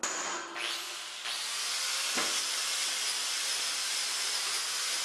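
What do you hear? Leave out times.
A few light handling clicks.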